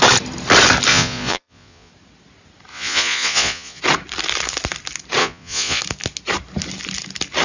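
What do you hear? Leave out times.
Slime being squeezed and pulled apart by hand, making strings of crackling, tearing pops.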